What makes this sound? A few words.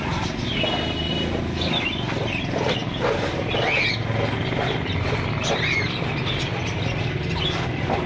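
budgerigar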